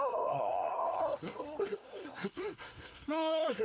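Men yelling and shouting as they charge: a long loud cry, a few short calls, then a held yell near the end.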